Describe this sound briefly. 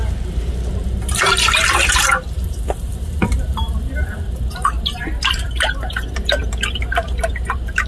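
Chicken broth heating in a small saucepan on a stovetop, small bubbles popping and ticking irregularly as it comes toward a simmer.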